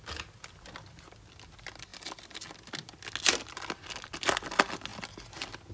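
Trading card pack wrapper crinkling and tearing as a pack is opened, with cards rustling in the hands: irregular crackles, a few louder ones in the middle.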